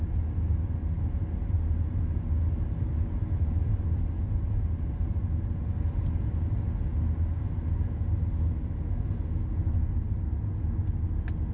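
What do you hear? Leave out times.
Car running on the road, heard from inside the cabin.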